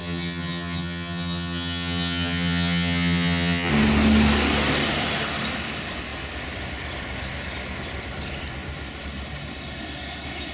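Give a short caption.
A motor vehicle passes close by.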